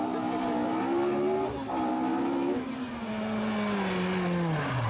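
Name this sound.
rally car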